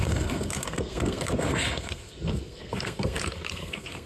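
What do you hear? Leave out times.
Plastic tarpaulin crackling and rustling in irregular strokes as it is handled and a cord is tied along its edge.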